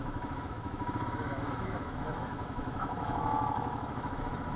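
Royal Enfield Himalayan's single-cylinder engine idling faintly and steadily.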